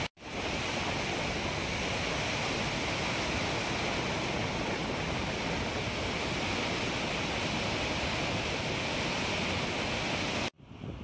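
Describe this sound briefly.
Floodwater pouring through a dam's open spillway gates: a loud, steady rush of water.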